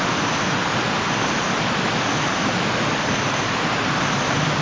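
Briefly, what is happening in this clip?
Steady rainforest ambience.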